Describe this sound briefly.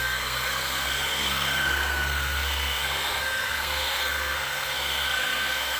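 Handheld electric rotary polisher running steadily with a high motor whine as its buffing pad works the paint of a pickup's body panel. The whine wavers slightly as the pad is pressed and moved.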